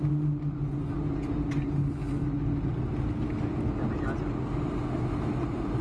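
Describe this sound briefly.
Boeing 747 jet engines and rolling noise heard inside the cabin as the airliner slows on the runway after touchdown, spoilers up: a loud, steady rumble with a few short rattles.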